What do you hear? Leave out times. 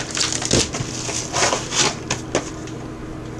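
Cardboard card box and its foil-wrapped card pack being handled and opened: scattered clicks and rustles.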